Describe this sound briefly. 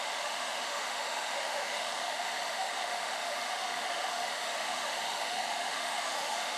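Handheld hair dryer blowing steadily with a whirring hum, drying a damp beard and moustache.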